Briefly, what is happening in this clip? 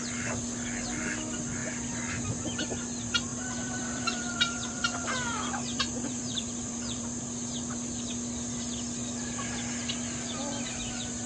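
Backyard flock of chickens, turkeys and guinea fowl feeding, with scattered clucks and short calls, over a steady high drone.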